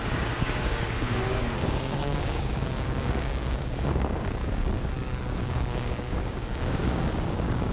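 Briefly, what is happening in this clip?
Quadcopter rotors running close to the microphone, a steady hum with a rushing wash over it, while drift cars' engines rev and wail in the background.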